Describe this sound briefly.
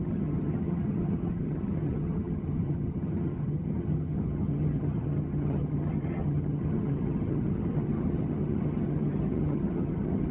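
Cabin noise of a Ryanair Boeing 737 rolling down the runway after touchdown: a steady low rumble of engines and wheels with a droning hum.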